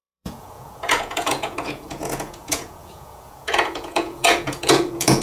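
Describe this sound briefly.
Large plastic toy building blocks being handled and snapped together.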